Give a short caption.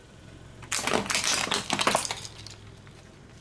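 Car tyre rolling over brittle objects and crushing them.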